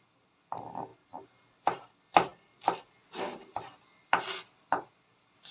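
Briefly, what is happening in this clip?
Kitchen knife cutting leek stalks into thin strips on a wooden cutting board.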